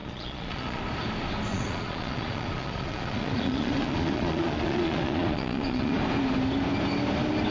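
Diesel engine of a tractor-trailer pulling through an intersection over street traffic noise. It grows louder as it nears, and its pitch rises, dips about halfway through, then climbs again.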